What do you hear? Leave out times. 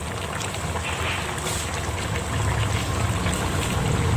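Chicken adobo sauce simmering in a pan.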